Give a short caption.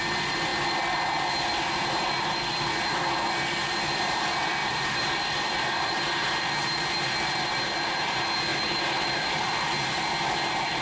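Boeing 747's four jet engines at takeoff thrust as the jumbo jet lifts off and climbs away: a steady noise with a steady high whine in it.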